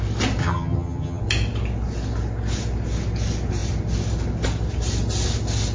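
Close-up mouth sounds of a person eating: wet chewing and lip smacks in irregular short clicks, over a steady low hum.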